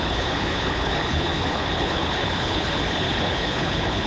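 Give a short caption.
Steady rumble and hiss of harbour ambience, with a faint steady high whine over it.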